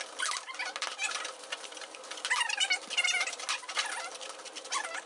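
Spoons clicking and scraping against plastic tubs as homemade slime is stirred, with short squeaky sounds scattered among the scrapes.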